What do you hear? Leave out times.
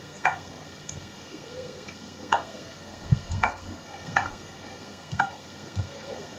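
A handful of faint, irregularly spaced computer mouse clicks over near silence.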